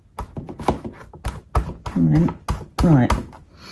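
Clear photopolymer stamp being wiped clean with a baby wipe on an acrylic stamping platform and handled: a run of small clicks and taps, with a couple of short hummed sounds from the crafter partway through.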